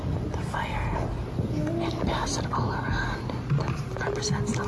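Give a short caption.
Hushed whispering and low murmuring of a church congregation standing in the pews, with scattered faint clicks and rustles.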